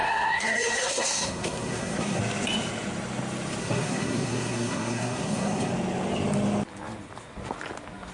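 A rooster crowing briefly at the start. Then a steady low mechanical hum, like an engine running nearby, which cuts off abruptly about six and a half seconds in.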